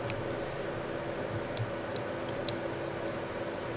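About six light, scattered clicks of computer mouse buttons and keys, over a faint steady hum.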